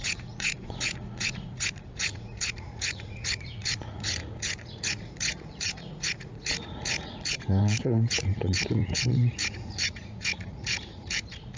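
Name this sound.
ratchet wrench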